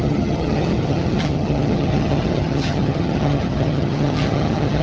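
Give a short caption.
Ocean surf breaking on a beach, mixed with wind buffeting the microphone as a steady low rumble.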